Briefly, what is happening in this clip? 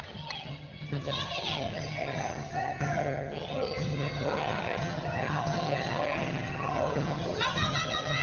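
A basketball bouncing on a hardwood gym floor.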